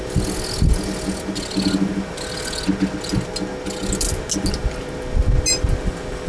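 A hacksaw blade cutting PVC pipe by hand, in short irregular strokes, with a few knocks as the pipe is handled.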